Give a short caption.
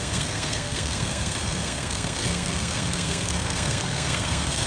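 New Holland CX6090 combine harvester running under load while harvesting sunflower, growing steadily louder as it approaches and passes close by.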